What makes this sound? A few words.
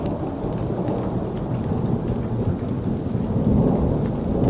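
thunderstorm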